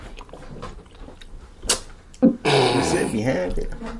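Close-up eating sounds of fried chicken wings being bitten and chewed, with small mouth clicks and one sharp click about two seconds in. A low murmuring voice comes in near the end.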